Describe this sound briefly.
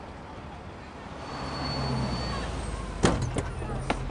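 A van pulling up in city street noise.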